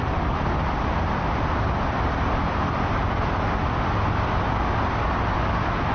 喜南里, South Dist., Tainan City - Windbreak forest
Windbreak forest, Traffic sound, Casuarina equisetifolia
Zoom H2n MS+ XY